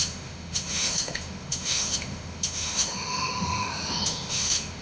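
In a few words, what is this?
vegetable peeler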